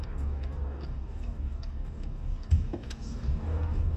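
Low, steady rumble of a car heard from inside the cabin while driving in stop-and-go traffic, with a single thump about two-thirds of the way through.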